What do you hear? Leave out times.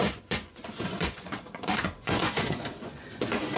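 Screwdriver blades prying at the seams of a small steel BillConch gun safe: irregular metal clicks, knocks and grating scrapes, coming in clusters as the blades are forced into the lid gap.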